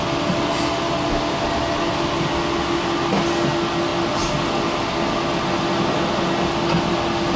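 Steady hum of a tram heard from inside, holding one constant tone, with a sharp knock about three seconds in and another about six and a half seconds in.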